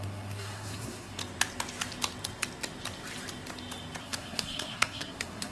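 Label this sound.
baking tray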